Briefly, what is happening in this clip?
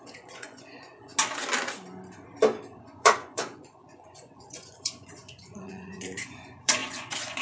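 Raw eggs being cracked open over a glass mixing bowl: a series of sharp taps and cracks of eggshell spread through, with brief scraping and rustling as the shells are pulled apart and dropped.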